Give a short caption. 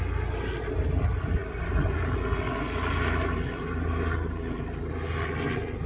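Bell 407GXi helicopter flying by: the steady low beat of its four-blade main rotor over the rush of its turboshaft engine.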